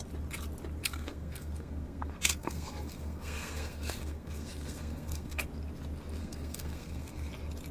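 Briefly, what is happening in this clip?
Close-miked chewing of crispy fried chicken: scattered crunches and crackles of the fried crust with wet mouth sounds, over a low steady hum.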